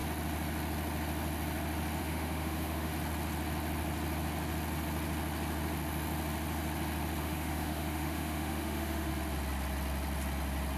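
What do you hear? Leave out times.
Massey Ferguson 2680 tractor's diesel engine running steadily.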